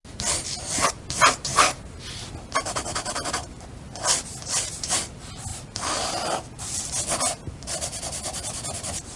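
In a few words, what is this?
dog, pencil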